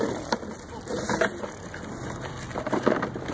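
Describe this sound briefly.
Dry leaf litter rustling and crunching under a toddler's feet, with scattered knocks and rattles from a plastic toy truck being pushed over the ground.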